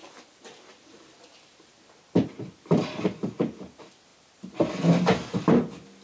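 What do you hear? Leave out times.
Solid oak desk drawer being slid back into its pedestal.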